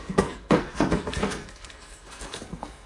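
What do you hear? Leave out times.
Small cardboard boxes being handled and packed into a carton.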